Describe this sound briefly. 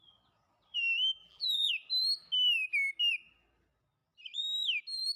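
Oriental magpie-robin (kacer) singing loud, clear whistled phrases.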